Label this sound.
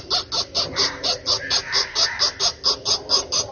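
bat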